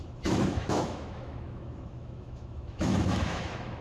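Gunfire on a shooting range: two shots in quick succession about half a second in, then two more close together about three seconds in, each trailing off in a short echo.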